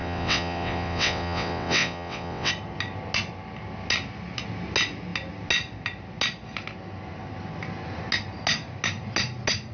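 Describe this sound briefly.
Hand hammer striking a steel knife blade's tang on an anvil block: sharp, ringing metal-on-metal blows.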